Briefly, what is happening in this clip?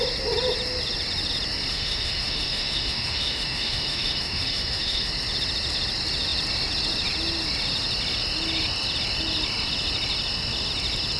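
Night insect chorus: crickets and other insects trilling steadily in several pitched layers, with a fast pulsing very high trill above them.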